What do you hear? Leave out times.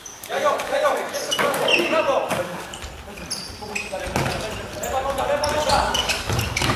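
Futsal players and benches shouting and calling in a large echoing sports hall, over the knocks of the ball being kicked and bounced on the wooden court.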